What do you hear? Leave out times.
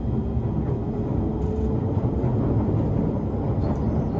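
Kawasaki Heavy Industries C151 metro train heard from inside the passenger car, running between stations.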